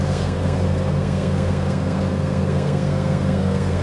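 Steady low mechanical hum with a faint constant higher tone running through it, unchanging throughout.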